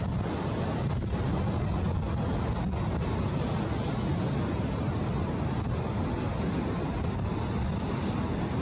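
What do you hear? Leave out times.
Wind buffeting the microphone over the steady wash of rough surf from a storm swell, a constant noise with a heavy low rumble and no breaks.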